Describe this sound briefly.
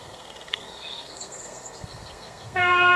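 Small birds chirping over a quiet trackside background.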